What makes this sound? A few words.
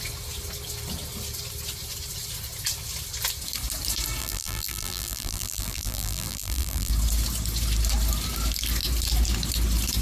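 plastic packaging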